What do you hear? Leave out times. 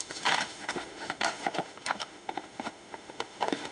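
Handling noise from an Asus internal DVD-ROM drive being reassembled.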